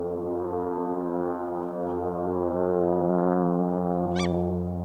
Empty field at Toppilansalmi, Oulu, Finland - Small plane flying above Hietasaari
Small plane flying above Hietasaari, Oulu on a calm May evening during sunset. Recorded with Zoom H5 with default X/Y capsule.
Manner-Suomi, Suomi, 16 May, ~22:00